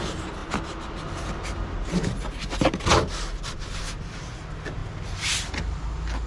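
Hands handling and tugging at a Jeep Renegade's interior plastic trim, giving a few short knocks and scrapes, over a steady low hum.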